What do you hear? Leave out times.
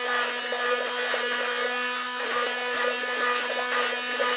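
Handheld immersion blender running steadily, submerged in a pot of thick, chunky tomato sauce and pureeing it smooth.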